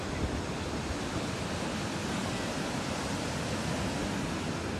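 Ocean surf breaking on the shore, a steady rushing wash.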